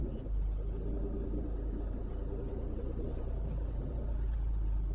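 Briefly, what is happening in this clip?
4WD engine running at low revs as the vehicle crawls along a muddy canyon track, heard from inside the cab.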